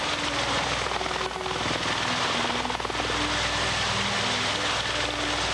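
Bell Boeing V-22 Osprey prototype tiltrotor in helicopter mode, hovering and moving slowly forward: its two proprotors and turboshaft engines make a steady drone with hiss over it.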